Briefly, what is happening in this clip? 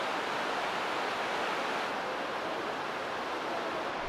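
Steady rushing of a fast mountain river through a gorge: an even, unbroken sound of running water.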